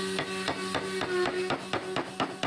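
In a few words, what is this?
hammer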